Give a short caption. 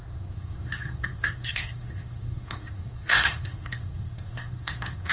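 Hard plastic clicks and snaps of a Tobot V transforming toy car being handled as two car halves are pushed together.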